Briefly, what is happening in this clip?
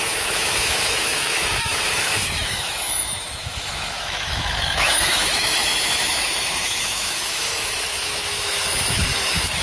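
DeWalt angle grinder with a cutting disc cutting steel at a conveyor roller's seized bearing end, which is hard to remove otherwise; a steady high whine.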